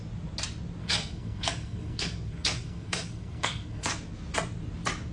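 Kisses smacking on a man's cheeks in a steady rhythm, about two a second, over a low room hum.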